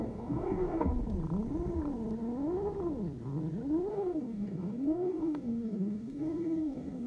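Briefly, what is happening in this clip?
A droning tone heard underwater.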